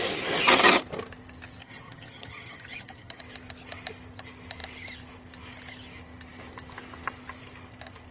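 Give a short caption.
RC rock crawler's electric motor and drivetrain whining steadily as the truck creeps over rocks, with small clicks of tyres and chassis on stone.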